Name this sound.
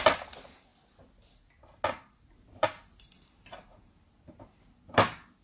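tool tapping tray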